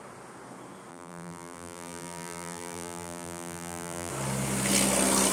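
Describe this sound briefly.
A motor vehicle going past close by.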